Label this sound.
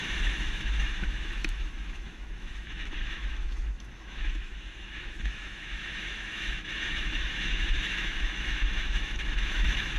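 wind noise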